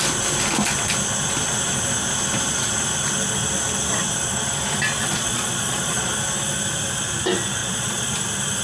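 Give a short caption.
Gas hob burner on high, hissing steadily under a covered pan of kale and potatoes, with a couple of light knocks as the pan lid is handled.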